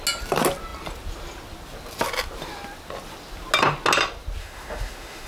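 Kitchen knife knocking against a wooden chopping block while cutting: a few sharp, separate knocks, with the loudest two in quick succession about three and a half seconds in.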